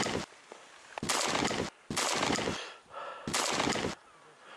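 Shotgun blasts from a volley at incoming geese: the tail of one shot right at the start, then three more shots roughly a second apart, each followed by a short echo.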